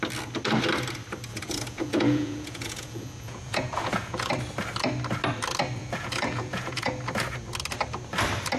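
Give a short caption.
Socket ratchet clicking in short irregular runs as the catch can bracket's fasteners are tightened.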